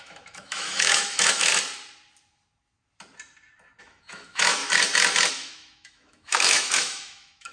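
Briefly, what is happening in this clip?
Cordless impact wrench running bolts on the clutch pressure plate of an air-cooled VW Beetle engine, in about a dozen short bursts with pauses between as it moves from bolt to bolt.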